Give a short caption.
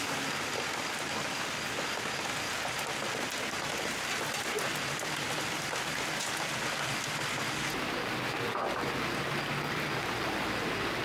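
Steady rain falling on surfaces, with scattered sharper drops landing here and there.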